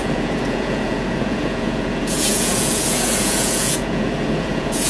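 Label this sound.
airbrush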